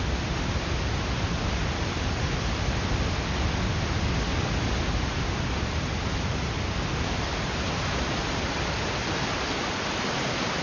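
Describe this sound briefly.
Waterfall: a steady, even rush of water falling over rock.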